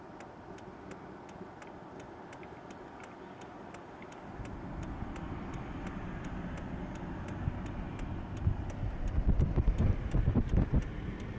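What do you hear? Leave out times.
A car drives slowly past.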